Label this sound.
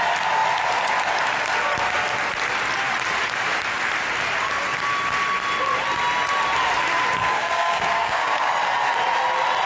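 applause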